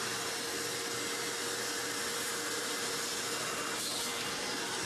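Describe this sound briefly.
Dirt Devil Featherlite upright vacuum's 12-amp bypass motor running in tool mode with air drawn through the hose: a steady whine over rushing air.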